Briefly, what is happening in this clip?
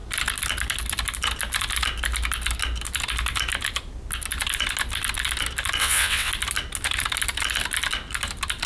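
Continuous fast typing on a stock, unmodded Keychron Q4 60% mechanical keyboard fitted with clicky Gateron G Pro Blue switches and Keychron OSA double-shot PBT keycaps: a dense run of sharp key clicks, broken by a few brief pauses.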